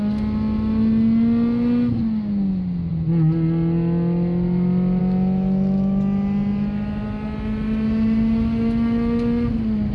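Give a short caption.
Car engine heard from inside the cabin, pulling hard on a race track.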